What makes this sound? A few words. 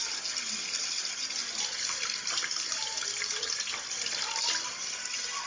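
water tap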